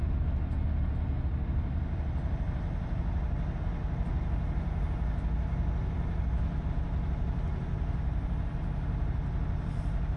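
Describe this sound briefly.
Semi-truck driving on the highway: steady diesel engine drone and road noise heard from inside the cab.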